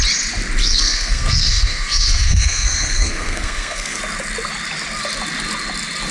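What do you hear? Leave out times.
A bird singing: a quick series of short, arching whistled notes.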